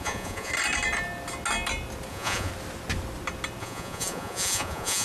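Metal bicycle headset parts clicking and clattering with a brief ring as they are fitted onto a steel fork's steerer tube, then a run of short scraping rubs, about two a second, as the parts are worked by hand at the top of the head tube.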